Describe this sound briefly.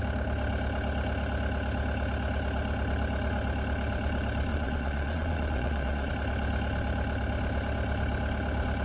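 A vehicle engine running steadily, with a deep, even hum.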